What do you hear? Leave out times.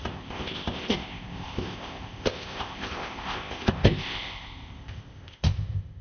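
Bodies and bare feet scuffling on a grappling mat during a rear bear hug escape and takedown.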